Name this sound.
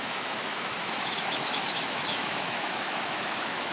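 stream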